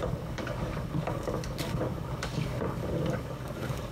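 Spatula or cooking utensil scraping and knocking against a pan as noodles are stirred and tossed: irregular clicks and scrapes, a few a second, over a low steady hum.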